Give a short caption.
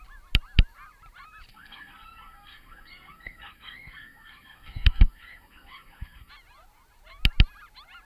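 A group of coyotes howling and yipping together, many wavering high calls overlapping, opening with a rising howl. A dozen or so sharp, loud cracks cut through the chorus at irregular intervals and are the loudest sounds.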